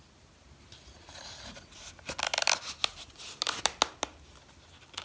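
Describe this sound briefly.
A knife being worked into a stiff leather sheath: irregular leather rubbing and scraping.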